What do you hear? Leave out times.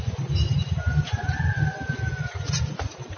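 A rooster crowing in the distance.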